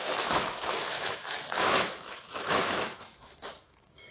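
Clear plastic wrapping crinkling as it is pulled off a folded tripod: a run of loud rustles that dies down near the end.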